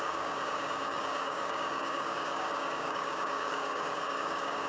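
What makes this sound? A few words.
crane engine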